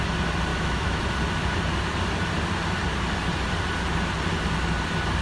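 Cabin noise of a Heuliez GX437 hybrid articulated bus on the move: a steady low rumble and hiss with a thin, steady high tone running through it.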